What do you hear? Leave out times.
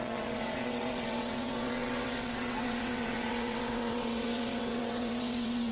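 Off-road 4x4 engines working hard in mud.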